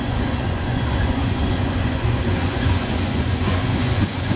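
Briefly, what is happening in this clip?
Norfolk Southern coal train's hopper cars rolling past close by: a steady, loud rumble and clatter of steel wheels on the rails.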